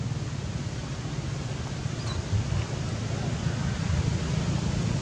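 Wind buffeting the microphone outdoors: a steady low rumble with a hiss over it, growing louder toward the end.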